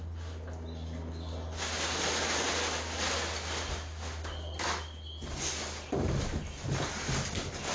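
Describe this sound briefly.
Knocks and clatter as an aftermarket racing bucket seat is handled and set down on a folding table.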